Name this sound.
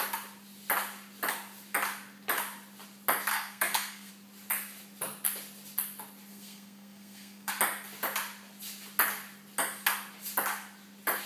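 table tennis ball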